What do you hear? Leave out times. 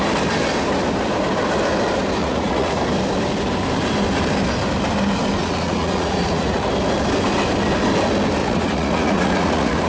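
Cars of a mixed freight train (covered hoppers, flatcars, boxcars and tank cars) rolling past at close range, a steady rumble of wheels on rail.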